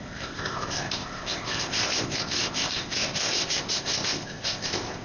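Small metal mesh sieve being shaken and tapped to sift flan powder: a quick run of light rattling ticks, about five a second, starting a second or so in.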